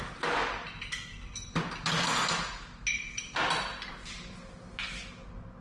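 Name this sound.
air tool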